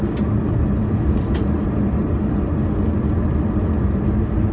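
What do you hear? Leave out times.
Steady road noise of a moving car heard from inside the cabin: engine and tyre hum, strongest in the low end, with a few faint ticks.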